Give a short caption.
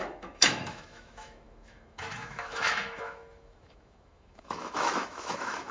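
Corrugated iron roofing sheet being cut by hand with snips: irregular sharp metallic crunches, one snip at a time.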